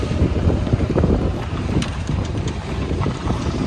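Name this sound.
wind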